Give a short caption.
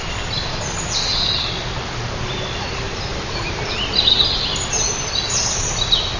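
Outdoor nature ambience: a steady background hiss with small songbirds chirping and calling on and off throughout.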